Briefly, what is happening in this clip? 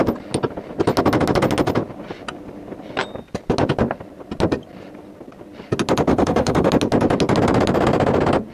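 A thin pointed steel tool scraping against the metal of an old can opener held in a vise, giving several bursts of rapid metallic clicking.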